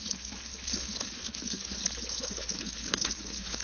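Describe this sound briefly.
Thin stream of water from an outdoor tap trickling and splashing onto a stone fountain basin.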